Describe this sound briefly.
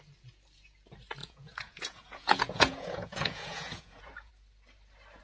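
Bamboo being worked by hand: split bamboo culms and strips cracking, knocking and scraping.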